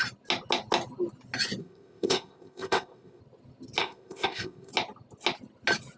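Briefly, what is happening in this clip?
Small kitchen knife chopping carrot and a pale-green vegetable into chunks on a thick wooden chopping block.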